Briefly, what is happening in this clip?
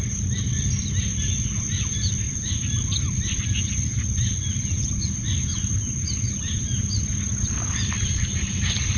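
Countryside ambience: a steady high-pitched insect drone, like crickets, with many short bird chirps scattered over it and a steady low rumble underneath.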